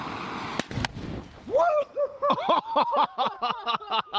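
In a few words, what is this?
balloon explosion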